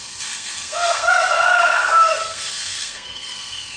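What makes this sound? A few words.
rooster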